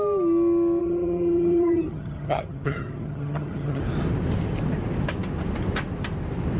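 Drawn-out, howl-like vocal calls from people, rising in pitch and then held, end about one and a half seconds in. The steady noise of the airliner cabin follows, with scattered light knocks.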